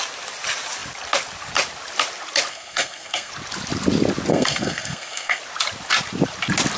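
A run of sharp knocks, about two to three a second. A low rushing noise comes in about halfway through.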